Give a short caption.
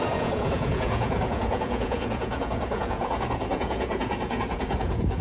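Brocken Railway narrow-gauge steam train passing close by on the Harz line.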